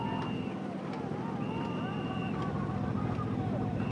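Boat-race rowers and onlookers shouting over a steadily running boat motor, with a long high whistle-like note repeating about every two seconds.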